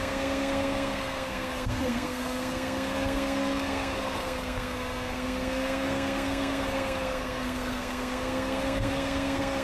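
A steady background hum over hiss, its pitch wavering slowly up and down, with two short mouse clicks, about one and a half seconds in and about eight and a half seconds in.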